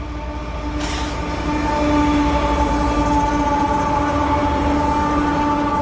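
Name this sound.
freight train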